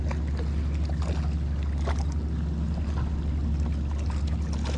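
A boat's engine runs at a steady low hum, with scattered light knocks and clicks over it.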